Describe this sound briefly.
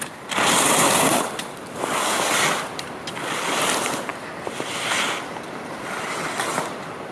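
Ski edges scraping on snow as a slalom racer carves through the gates.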